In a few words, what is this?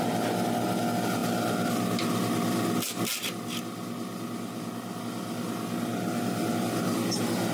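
engine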